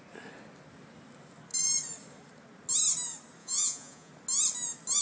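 A dog whining in short, high-pitched cries that rise and fall in pitch, five or so in a row, each under half a second long.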